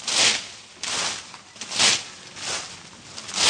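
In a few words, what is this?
pruning hook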